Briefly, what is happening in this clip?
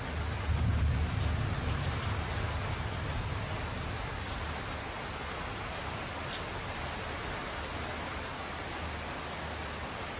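Heavy rain pouring steadily, with thunder rumbling.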